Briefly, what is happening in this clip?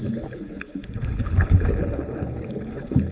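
Scuba diver's regulator heard underwater: long surges of rumbling, gurgling exhaled bubbles.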